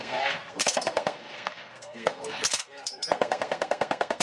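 Suppressed Heckler & Koch MP5-pattern submachine gun firing on full auto: a few short bursts, then a longer burst of about a dozen shots a second from about three seconds in.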